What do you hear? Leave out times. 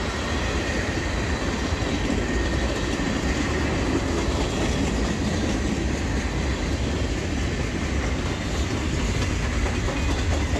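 Freight train of tank cars and covered hopper cars rolling past, a steady rumble with wheels clattering over the rail joints and a faint high ringing tone over it.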